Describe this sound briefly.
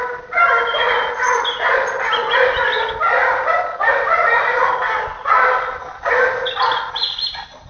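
A pack of hunting hounds baying together in a continuous overlapping chorus, the pack in full cry on a wild boar's scent as it flushes the boar from its bed.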